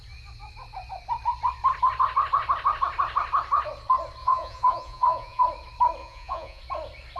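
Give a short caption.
Pied-billed grebe calling.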